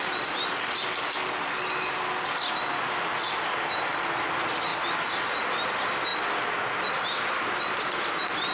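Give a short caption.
Steady high-pitched insect drone with scattered short bird chirps.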